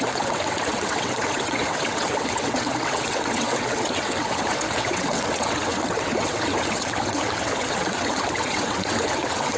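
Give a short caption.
A stream of running water, flowing steadily without a break.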